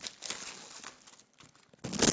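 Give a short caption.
Packaging being handled and opened close to the microphone.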